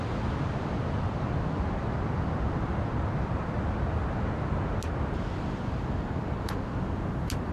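Steady low rush of ocean surf and wind, with a beach campfire giving four sharp pops, the two loudest near the end.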